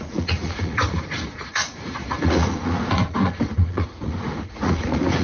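Handling noises: rustling and light clicks of gloved hands moving clear plastic lids and picking up an X-Acto knife, with a shiny sleeve rustling. One sharp click about one and a half seconds in is the loudest sound.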